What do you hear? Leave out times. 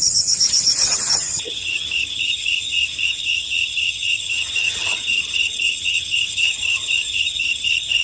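Insects chirping.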